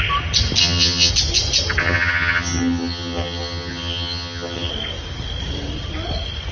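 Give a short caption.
Wild birds chirping and trilling outdoors.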